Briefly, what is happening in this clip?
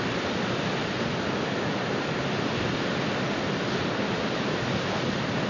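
Water pouring over a low river weir and churning in the foaming white water below it, a steady, unbroken rush.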